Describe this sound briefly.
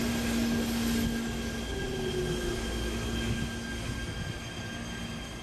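JR E127 series electric train running, with a steady motor whine over the rumble of the wheels.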